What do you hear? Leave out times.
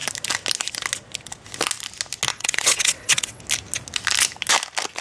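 Pokémon EX Unseen Forces booster pack's foil wrapper crinkling and tearing as it is worked open by hand, a steady run of irregular crackles.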